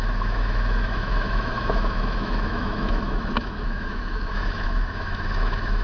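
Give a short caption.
A vehicle engine running steadily while under way.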